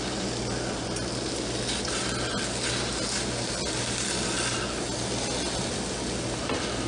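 Bacon sizzling faintly in a preheated cast iron skillet, the sizzle swelling for a few seconds as another raw strip is laid into the pan, over a steady low hum. A single sharp click near the end.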